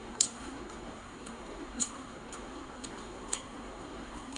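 Close-miked chewing of a handful of rice, mutton curry and crispy shredded potato fries eaten by hand. Sharp wet clicks come now and then, the loudest about half a second in, with others near two and three and a half seconds in, over a faint steady hum.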